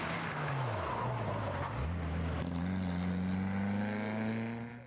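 Rally car engine dropping in revs about a second in, then pulling hard with a steadily rising note for about three seconds. It cuts off suddenly near the end.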